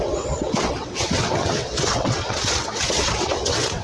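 Footsteps on a dry forest trail, faint uneven crunches of leaf litter and twigs underfoot.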